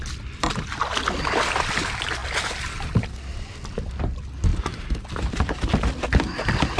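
Water splashing alongside a small fishing boat for a couple of seconds, then a run of sharp knocks and thumps, over a steady low rumble.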